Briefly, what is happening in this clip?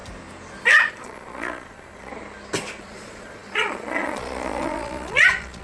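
Young Shih Tzu puppy yipping and whining in play as it mouths at a person's arm.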